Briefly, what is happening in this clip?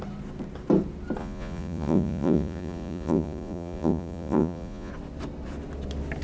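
Plastic push-type retaining clips on a trunk-lid carpet liner clicking as a Phillips screwdriver turns out their center pins and the clips are worked loose.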